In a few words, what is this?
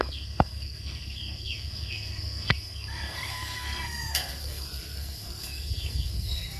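rooster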